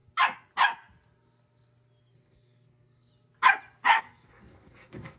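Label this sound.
dog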